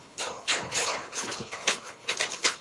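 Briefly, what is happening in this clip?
Kittens scrambling and play-fighting on a quilted floor sheet: faint, irregular rustles, scratches and light paw thumps.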